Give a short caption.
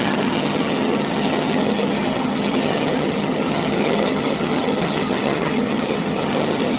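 Freight train passing at speed.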